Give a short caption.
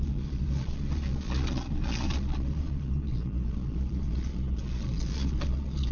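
Fast-food paper bag and wrappers rustling and crinkling as food is handled and unwrapped, with bites and chewing.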